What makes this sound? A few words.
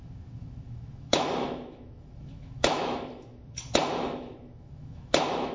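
pistol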